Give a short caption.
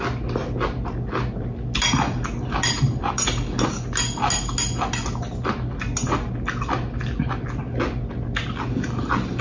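Eating sounds of saucy fettuccine pasta: wet chewing with many small smacks and clicks, and noodles slurped from a bowl.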